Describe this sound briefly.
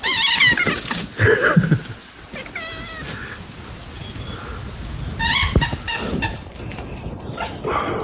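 An animal calling: several short, high calls with wavering pitch.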